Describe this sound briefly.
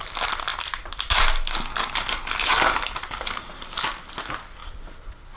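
Foil wrapper of an Upper Deck Series One hockey card pack being torn open and crinkled by hand.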